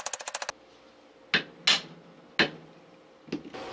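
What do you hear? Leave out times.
Soft-faced mallet striking the spindle shaft of a vintage electric drill to drive it through its bearing housing in a vise: a run of about eight single sharp taps.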